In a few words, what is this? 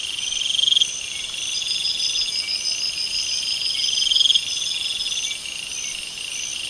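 cricket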